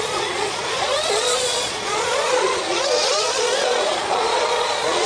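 Several small two-stroke nitro engines of RC race trucks running together at once, each high-pitched whine rising and falling over and over as the throttle is opened and closed through the turns.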